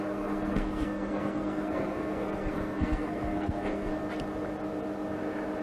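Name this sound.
CNC router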